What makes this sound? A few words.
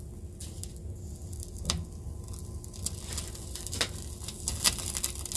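fire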